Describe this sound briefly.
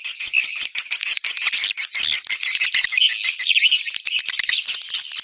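Playback of edible-nest swiftlet calls: a dense, rapid chatter of high chirps and clicks. It is a swiftlet lure sound, played to draw swiftlets to roost and nest in a swiftlet house.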